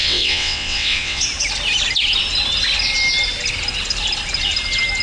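Outdoor bird chorus: many short chirps and calls, with a few longer level whistles from about two and a half seconds in, over a steady low background rumble.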